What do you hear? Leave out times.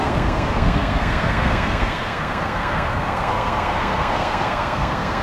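Boeing 737-800 jet on final approach, its CFM56 engines a low rumble slowly growing louder, mixed with wind buffeting the microphone.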